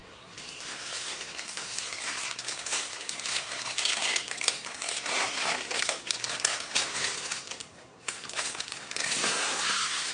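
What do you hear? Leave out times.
Rustling and crinkling of a flower bouquet's paper-and-plastic wrapping handled and pulled off by hand.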